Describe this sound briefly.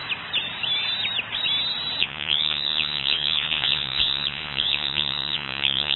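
Bald eagle chattering.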